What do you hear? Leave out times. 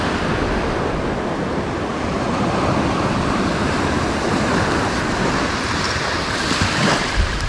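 Small surf breaking and washing up a shell beach: a steady rush of water that swells and eases, with wind buffeting the microphone.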